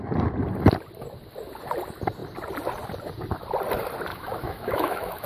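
Water splashing and sloshing in small irregular bursts, with a sharper knock about a second in.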